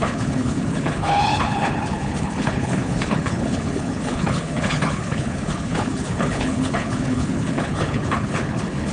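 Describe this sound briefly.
Railway passenger carriages rolling past, wheels clicking over the rail joints in a steady repeating pattern.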